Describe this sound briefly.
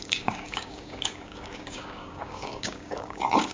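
Close-up eating sounds: spicy instant noodles being slurped and chewed, with many short wet smacks and clicks throughout.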